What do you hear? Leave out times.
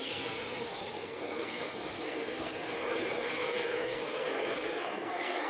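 Seoul Subway Line 9 train running, heard from inside the car.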